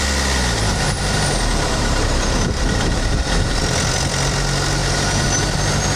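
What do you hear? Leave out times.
Mercedes-Benz E250 BlueTec's OM651 2.1-litre four-cylinder twin-turbo diesel running while driving, heard from a microphone in the engine bay. Its engine speed drops and rises several times, and a faint high whistle glides slowly up and down.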